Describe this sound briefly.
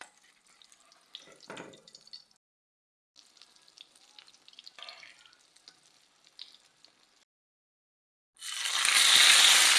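Food frying in hot oil in a pan, sizzling.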